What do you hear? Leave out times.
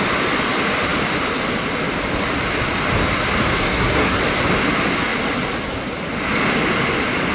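Strong storm wind gusting through trees and foliage with rain, buffeting the microphone with an irregular low rumble.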